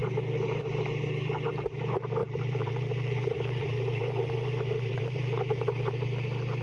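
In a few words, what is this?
underwater noise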